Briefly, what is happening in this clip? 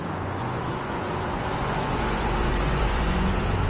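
Road traffic on a multi-lane road: cars passing steadily.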